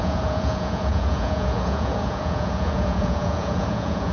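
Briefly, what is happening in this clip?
Busan Metro Line 4 rubber-tyred light metro train running through a tunnel, heard from inside the car.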